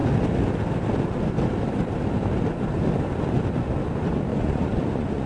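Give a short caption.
Honda Deauville NT650V's V-twin engine running at steady road speed, mixed with wind noise on the microphone.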